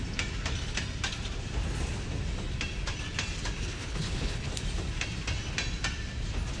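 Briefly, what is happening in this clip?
Empty aluminum coal gondolas of a BNSF unit train rolling past, their steel wheels clicking over the rail joints in a constant stream of sharp clicks over a steady low rumble.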